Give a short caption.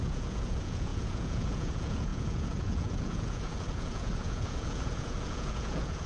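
Aircraft radial piston engine running at low power during a taxi on grass: a steady, rumbling drone.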